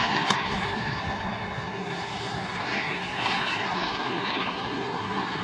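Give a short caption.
Steam locomotive 60163 Tornado, a three-cylinder Peppercorn A1 Pacific, working a train past.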